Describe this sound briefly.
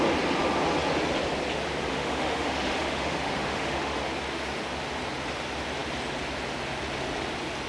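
Red semi-truck (tractor-trailer) passing on a road.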